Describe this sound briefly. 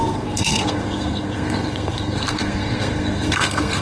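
Plastic blister packaging of a Matchbox diecast toy car crackling and clicking as it is handled and pulled open.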